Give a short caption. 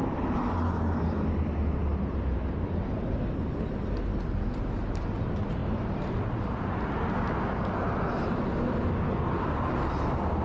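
Highway traffic going by, a steady road noise with a low rumble that swells as vehicles pass one after another.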